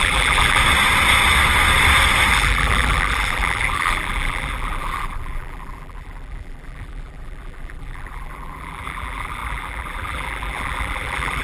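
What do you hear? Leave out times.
Wind rushing over the microphone and tyre or wheel noise on asphalt during a fast downhill run, with no engine. It swells and fades with speed.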